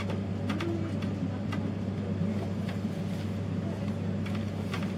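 Steady running rumble inside a passenger train carriage on the move, with a constant low hum and a few light clicks.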